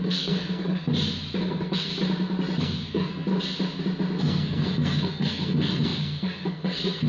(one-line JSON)
{"title": "Guangqian Rd., Jincheng Township - In front of the temple", "date": "2014-11-02 19:47:00", "description": "A group of students in front of the temple square", "latitude": "24.43", "longitude": "118.31", "altitude": "21", "timezone": "Asia/Taipei"}